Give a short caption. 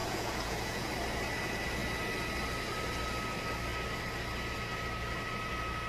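A fire engine's diesel engine running its pump to supply the hoses.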